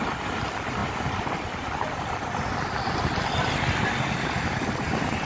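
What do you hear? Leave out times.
Steady running noise of a moving vehicle, with wind buffeting the microphone.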